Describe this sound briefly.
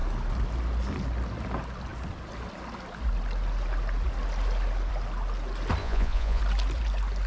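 Water lapping and splashing around a bamboo raft moving along a river, with occasional sharp knocks.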